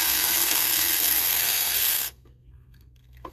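Cordless electric ratchet running steadily for about two and a half seconds as it turns a valve cover bolt, then stopping suddenly.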